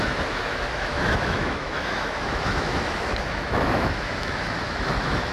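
Water rushing over a concrete river weir: a steady, even rush of noise.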